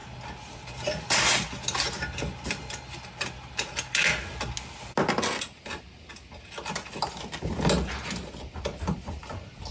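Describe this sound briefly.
Irregular clicks, taps and knocks of hands working at a portable generator's alternator end, handling its wires, terminals and connectors against the metal housing. There are a few sharper knocks among them.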